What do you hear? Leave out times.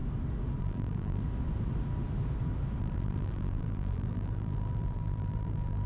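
Cabin noise of the Shanghai Maglev train cruising at about 300 km/h: a steady, loud rumble, with a faint thin whine held through it.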